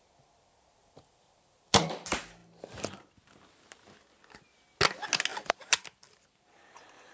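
A Weihrauch HW99S .22 spring-piston break-barrel air rifle firing about one and a half seconds in: a sharp crack with a brief ringing twang. About three seconds later come a clunk and a quick run of clicks as the rifle is handled and its barrel broken open.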